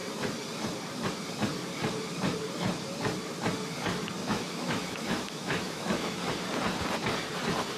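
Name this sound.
treadmill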